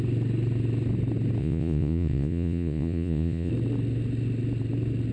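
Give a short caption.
Honda Recon 250 ATV's single-cylinder four-stroke engine running steadily under throttle at trail speed.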